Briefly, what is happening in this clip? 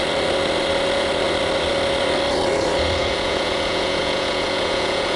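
VacLife 12-volt portable tire inflator's compressor running steadily as it pumps air into a car tire toward its 35 PSI set point: an even drone with a strong hum tone.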